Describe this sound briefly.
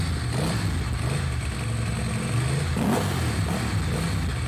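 Ducati 900 SS i.e. air-cooled 904 cc desmo L-twin running on a stand through a Termignoni carbon silencer. It idles with a steady beat, and the revs swell up and fall back several times as the throttle is blipped.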